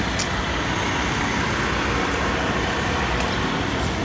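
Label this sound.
traffic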